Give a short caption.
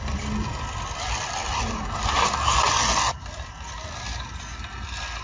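Small electric motor and gearbox of a WPL B-1 1/16-scale RC military truck crawler whirring in stretches as it drives on its newly fitted drive shafts.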